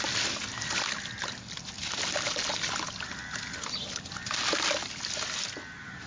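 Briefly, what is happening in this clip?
A wet, gritty sand-and-cement lump being crumbled by hand into a basin of water: grains and crumbs pour and trickle into the water with a crackly, gritty splashing.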